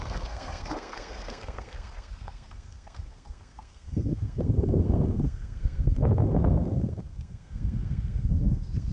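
A double-bladed kayak paddle stroking through calm water, with the swish and drip of the blades. Low rumbling surges on the microphone run through the second half.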